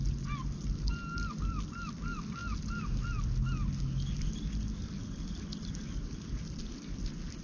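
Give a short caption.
Wild estuary birds calling.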